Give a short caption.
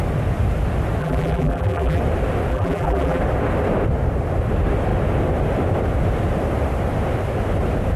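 Steady deep rumbling of the Fagradalsfjall volcano erupting, as lava spatters from the crater.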